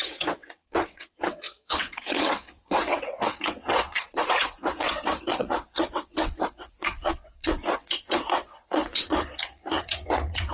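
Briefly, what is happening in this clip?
Close-miked chewing and mouth sounds of two people eating rice and curry by hand.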